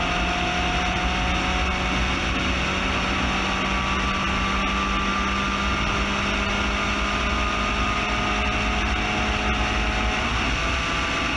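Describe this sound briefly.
Spec Racer Ford GEN3's four-cylinder engine running hard at high revs, heard from the cockpit with wind rush over the car.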